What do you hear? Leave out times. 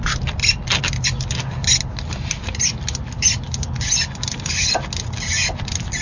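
A ratcheting wrench clicking in quick runs of strokes as a 10 mm bolt is loosened.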